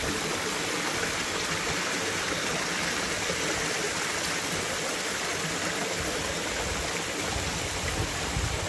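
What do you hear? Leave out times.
Water of a shallow stream running steadily over stones, an even, unbroken wash of noise.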